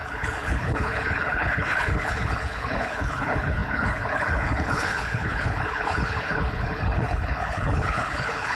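Steady rumble of a moving passenger train's wheels running on the rails, heard from an open coach window with air rushing past.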